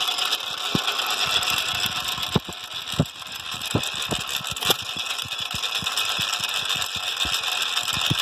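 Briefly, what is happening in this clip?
1929 Hercules Model S 1¾ hp hit-and-miss engine running slowly, governed down below its rated speed: a steady mechanical clatter of its gears and valve gear.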